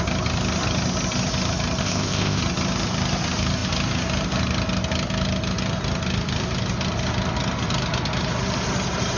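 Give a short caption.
Small petrol engine running steadily with an even hum.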